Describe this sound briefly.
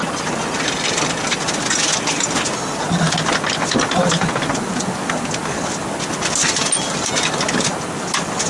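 Garage work noise: scattered clicks, clinks and knocks of hand tools and metal wheel and axle parts.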